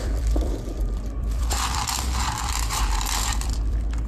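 Shih Tzus chewing dry food from their bowls, a dense crunching that is strongest in the second half.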